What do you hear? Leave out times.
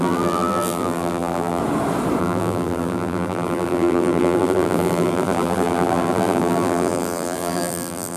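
Road traffic passing close by: engine and tyre noise of large vehicles going by, with the pitch sliding as they pass.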